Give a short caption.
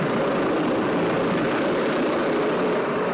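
Go-kart engine running hard at racing speed, heard from on board the kart, loud and steady throughout.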